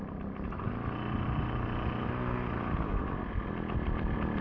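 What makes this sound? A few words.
motorcycle engine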